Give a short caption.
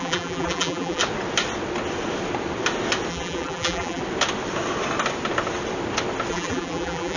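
Spice jars clicking and knocking against one another and the spice rack as they are picked up, turned and set back, in scattered light taps. A quick run of clicks comes late on.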